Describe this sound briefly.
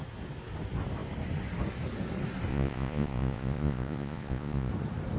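Wind buffeting the microphone: a loud, gusty rumble.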